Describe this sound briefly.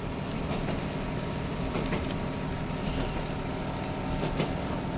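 Diesel passenger train running, heard from inside the carriage: a steady low engine and running hum with frequent small high squeaks.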